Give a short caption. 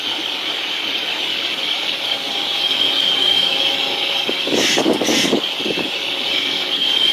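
Inline-six engine idling smoothly on its first run after a new cut-ring head gasket was fitted.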